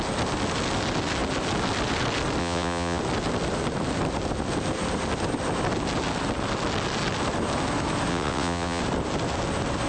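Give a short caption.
Heavy wind rush on the microphone at highway speed, with the Kawasaki ZX-10R's inline-four engine cruising steadily underneath, its pitch drifting only slightly.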